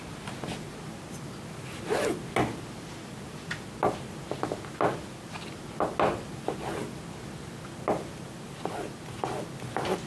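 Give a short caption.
Kitchen utensils and dishes being handled as a serving plate is garnished: irregular sharp clicks and light knocks, about a dozen, over a low steady room hum.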